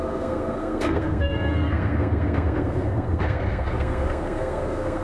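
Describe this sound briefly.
Seibu 9000 series electric train running, heard from on board: steady motor and inverter tones over wheel-on-rail rumble.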